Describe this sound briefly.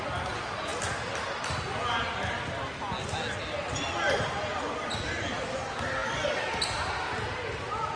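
Basketball being dribbled and bounced on a hardwood court, with indistinct shouting from players and spectators echoing in a large gym hall.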